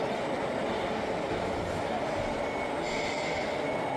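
Radio-controlled scale Komatsu WA470 wheel loader working as it scoops and lifts a bucket of wood chips: a steady mechanical running noise, with a thin high whine and a short hiss joining about three seconds in as the bucket rises.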